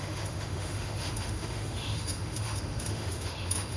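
Oiled paratha sizzling faintly on a hot tawa, with scattered small crackles of the oil over a steady low hum.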